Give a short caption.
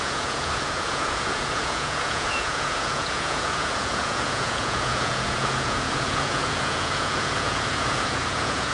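Steady rushing background noise.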